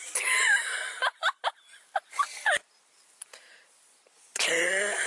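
Girls bursting into laughter: a long high-pitched shriek of laughter, then short gasping giggles. After a lull of about a second and a half there is another loud burst of laughter near the end.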